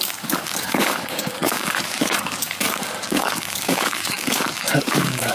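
Footsteps on an asphalt road, one short scuffing step about every two-thirds of a second at a steady walking pace.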